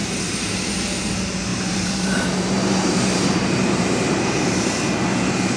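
Odakyu 3000-series electric commuter train standing at a platform, its onboard equipment giving a steady low hum over a wash of noise.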